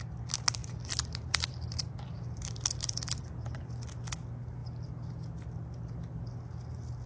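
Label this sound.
squirrel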